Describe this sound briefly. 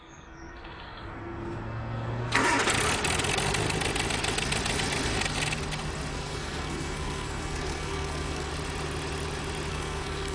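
Street traffic with vehicles passing.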